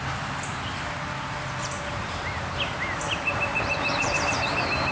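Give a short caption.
Songbirds calling over a steady outdoor hiss: a few scattered chirps and whistles.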